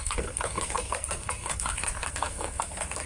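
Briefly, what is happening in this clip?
A metal spoon beating eggs in a bowl.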